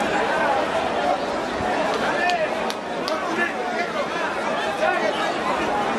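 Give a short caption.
A crowd of people all talking at once: a steady babble of many overlapping voices, with no single voice standing out.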